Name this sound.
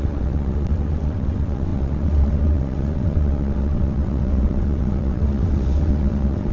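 car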